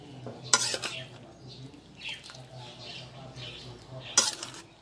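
Metal ladle scooping curry from a pan into a bowl: scraping and slopping, with two sharp clinks about half a second in and again near the end.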